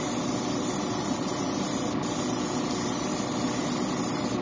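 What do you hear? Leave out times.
Airbrush hissing steadily as clear coat is sprayed onto a plastic model car body, over a steady motor hum.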